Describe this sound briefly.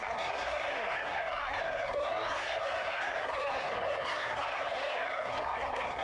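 A large flock of Black Jersey Giant chickens, hens and roosters together, clucking and calling in a dense, steady chorus.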